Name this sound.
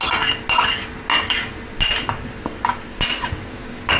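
spatula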